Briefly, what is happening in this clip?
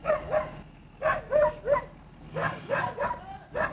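A dog barking repeatedly: over a dozen short, sharp barks in quick bursts.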